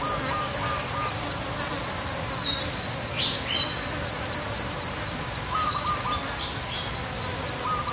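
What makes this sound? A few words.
insect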